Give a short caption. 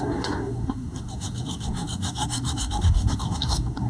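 White charcoal pencil rubbing on a paper tile in faint, scratchy strokes.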